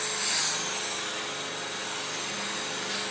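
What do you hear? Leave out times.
Vacuum cleaner running, with air rushing through the hose's dusting-brush nozzle.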